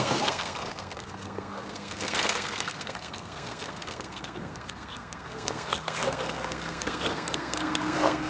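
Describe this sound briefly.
Rustling and scraping of an old sheepskin seat cover being pulled and handled, with rat-nest debris underneath, coming in uneven bursts.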